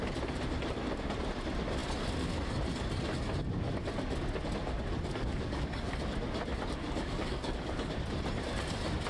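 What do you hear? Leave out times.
Durango & Silverton narrow-gauge steam train running along the track: a steady, loud rolling noise of the wheels on the rails.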